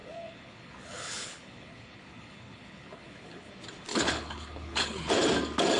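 Loaded barbell with Eleiko rubber bumper plates dropped from a lift onto the gym floor, crashing down and bouncing several times, the loudest impacts near the end.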